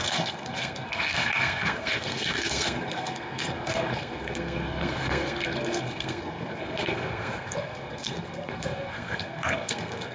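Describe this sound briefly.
A hand scooping through soaked rice and urad dal in a bowl of water, with faint wet clicks and drips here and there.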